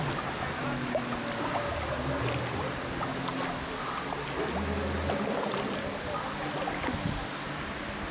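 Wake waves from a passing jet ski lapping and splashing against a fishing kayak's hull as it rocks on the water, with small scattered ticks.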